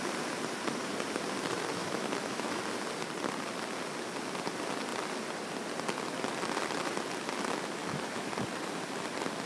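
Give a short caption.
Flood-swollen creek rushing and churning as whitewater through a concrete channel and down a spillway under a road bridge: a steady, loud rush of water.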